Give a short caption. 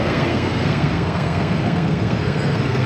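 Steady street traffic: the running engines and tyres of passing vehicles, with a few faint short high tones above it.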